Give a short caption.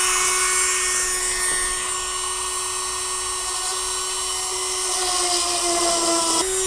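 Proxxon rotary tool running at speed with a steady high whine, its metal drill bit boring holes in soft aluminium sheet.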